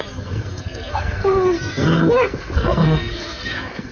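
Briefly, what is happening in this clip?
Puppies play-fighting.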